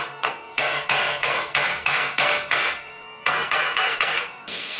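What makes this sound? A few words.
hammer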